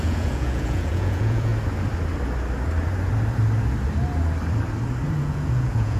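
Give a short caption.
Uneven low rumble, largely wind buffeting the microphone. Beneath it a steam locomotive approaches under steam in the distance, with no clear chuff beat.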